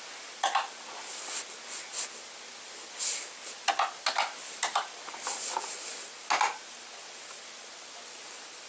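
Keys on a BBC Micro Model B keyboard being pressed, sparse sharp clacks in small groups: two near the start, a quick run of about five in the middle, and a pair about two-thirds of the way through.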